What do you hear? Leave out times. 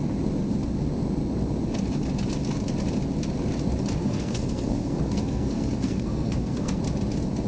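Steady low rumble of a commuter train in motion, heard from inside the passenger car: wheels running on the rails and the car body carrying the noise.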